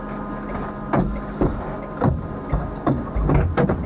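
Rally car engine idling steadily, heard inside the cabin just after a roadside repair, with a series of irregular knocks and thuds from about a second in.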